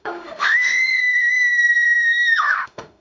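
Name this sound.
scream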